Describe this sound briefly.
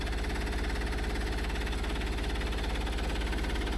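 Mahindra Supro's freshly rebuilt two-cylinder turbo-diesel engine idling steadily while warming up. It makes a lot of noise, which the mechanic puts down to a cut engine mounting.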